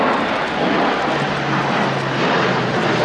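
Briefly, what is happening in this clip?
Airbus A400M Atlas's four counter-rotating Europrop TP400 turboprops running in flight: a steady low propeller hum under a rushing engine noise that grows louder.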